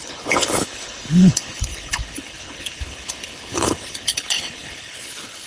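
Eating sounds: a slurp from a spoon about half a second in, a brief low hum, then a few light clinks of a spoon against ceramic bowls.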